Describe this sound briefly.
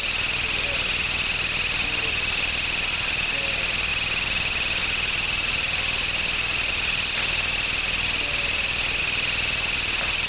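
A steady high-pitched whine over constant hiss.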